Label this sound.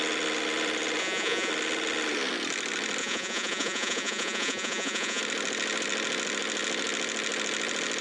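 tractor engine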